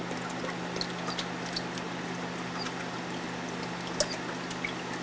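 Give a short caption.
Piña colada mix being poured from an upturned plastic bottle into the bowl of a BUNN slush machine. Underneath is the machine's steady low hum. Scattered small clicks and taps come through.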